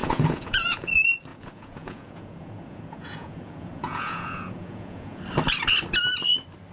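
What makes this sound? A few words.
parrot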